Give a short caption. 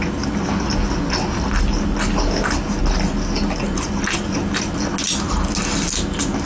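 Close-miked chewing and biting of sauced sotteok sotteok skewers (sausage and rice cake), with many short wet mouth clicks.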